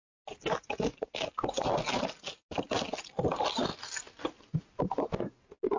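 Cardboard trading-card hobby box being cut open and handled by hand: irregular rustling, scraping and clicking of cardboard and wrapping.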